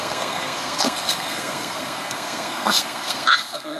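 A small dog gives three short, sharp barks over a steady background hiss; the last bark, near the end, is the loudest.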